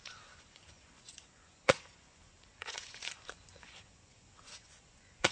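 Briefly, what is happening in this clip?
Water poured from a metal bucket into a metal water pot, in several pours.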